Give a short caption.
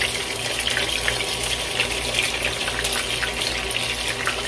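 Spring rolls (lumpia Shanghai) frying in hot oil in a wok: a steady sizzle and crackle of bubbling oil, with a few light clicks of metal tongs turning the rolls.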